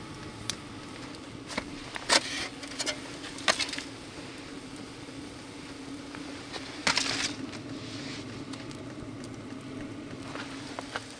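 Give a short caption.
Food sizzling in a pan on a camp stove, with scattered sharp clicks and knocks of a utensil against the pan.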